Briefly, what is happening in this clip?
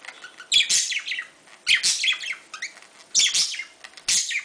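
Budgerigar warbling and chattering.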